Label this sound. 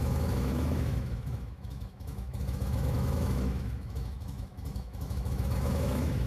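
motorcycle engine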